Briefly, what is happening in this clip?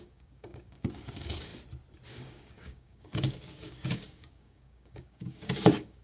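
Corrugated cardboard being handled and cut with a utility knife: irregular scraping and slicing, with sharp knocks as the board is moved and set down.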